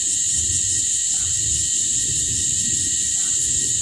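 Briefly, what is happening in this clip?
Steady high-pitched insect chorus in a eucalypt forest at dusk.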